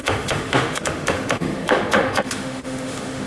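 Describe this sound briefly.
Knife chopping fresh parsley on a plastic cutting board: one louder knock.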